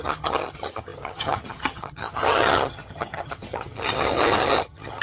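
Ramen noodles being slurped noisily from a ladle in three long sucking slurps, the last about a second long, with short breaths between.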